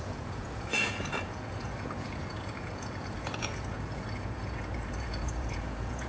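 Brewed coffee dripping from a pour-over cone dripper into a glass server, with one sharp, ringing clink about half a second in.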